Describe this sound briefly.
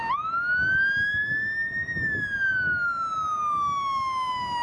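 Fire engine siren on an emergency call. It starts as a fast warbling yelp, with a brief burst of quicker sweeps.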